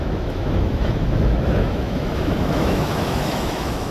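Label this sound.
ocean surf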